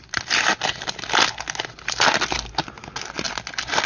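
A foil trading-card pack being torn open by hand: the wrapper crinkles and rips in several short tearing bursts.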